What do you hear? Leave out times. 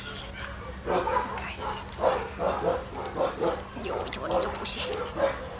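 Dog barking and yipping, mixed with a woman's voice.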